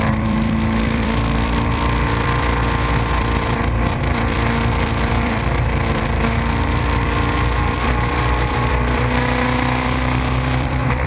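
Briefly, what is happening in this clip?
Racing kit car's engine heard onboard at full race pace.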